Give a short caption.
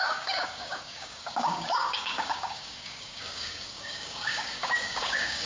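White-breasted waterhens calling.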